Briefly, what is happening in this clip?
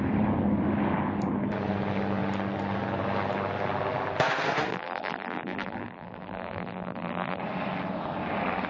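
Marine AH-1Z Viper attack helicopter's rotor and turbine engines passing low overhead, the pitch sweeping as it goes by. Two bursts of rapid automatic gunfire break in.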